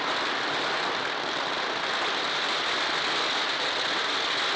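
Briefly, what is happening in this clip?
Ground fireworks going off in a dense, continuous barrage of crackling, the reports so close together that they merge into one steady loud noise without a pause.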